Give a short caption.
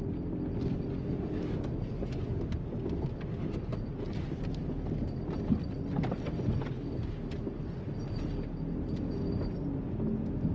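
Cabin sound of a 2011 Volkswagen Sharan with a 2.0 diesel engine, driven slowly over a rough, potholed road as a suspension test: the engine runs steadily under a rumble of tyres and suspension. Many short knocks come through as the wheels hit the bumps.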